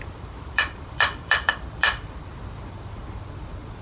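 Glass jar clinking against a plate: five sharp, ringing clinks over about a second, starting about a second in.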